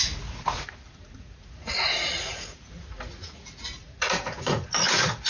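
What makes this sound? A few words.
impact driver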